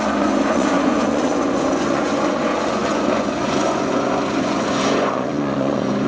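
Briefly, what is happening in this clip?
Agusta A109E Power twin-turbine helicopter lifting off and climbing away: a steady rotor beat with a high turbine whine.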